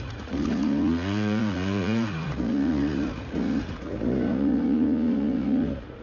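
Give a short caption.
2021 KTM 300 XC TPI two-stroke dirt bike engine revving up and down repeatedly under riding throttle.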